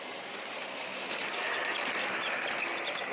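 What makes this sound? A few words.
model train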